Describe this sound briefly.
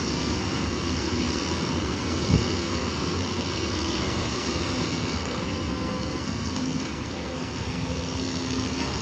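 JCB NXT 225LC M tracked excavator's diesel engine running steadily under load as it digs and swings.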